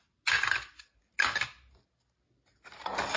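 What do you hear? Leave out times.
Velcro-joined plastic toy fruit and vegetables being cut apart with a plastic toy knife: rasping tears as the velcro halves pull apart, mixed with sharp plastic clicks and knocks of the knife and pieces on a plastic cutting board.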